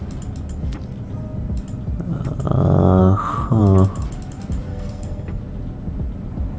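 Computer keyboard keys clicking in quick, irregular presses, used to spin an online slot. About two seconds in, a louder low pitched sound comes twice in a row.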